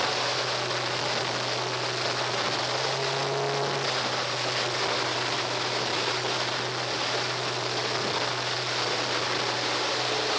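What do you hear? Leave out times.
Suzuki outboard motor running steadily as the boat planes at speed, a constant low drone under a loud rush of wind and water.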